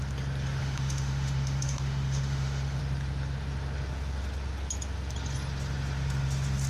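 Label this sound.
hum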